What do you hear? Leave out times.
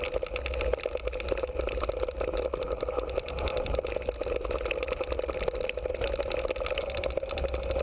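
Mountain bike riding fast down a rough dirt trail, heard from a camera mounted on the bike: a steady rush of wind and tyre noise with constant rapid rattling of the bike and mount over the bumps.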